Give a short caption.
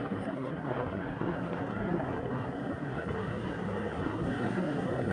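Heavy wind rushing over the microphone while riding at speed behind a motorbike, with the vehicle running under it.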